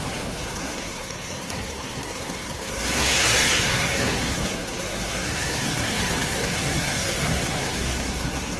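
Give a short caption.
Truck engine running at low speed while manoeuvring, with a whine that rises and falls in pitch several times as it speeds up and slows down.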